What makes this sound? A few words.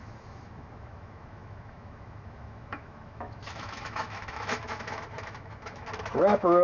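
aluminium foil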